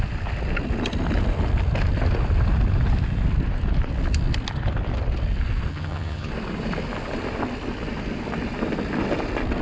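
Wind buffeting the camera microphone over the rolling rumble of mountain bike tyres on a dusty, loose dirt trail, with scattered sharp clicks and rattles, a cluster of them about four and a half seconds in.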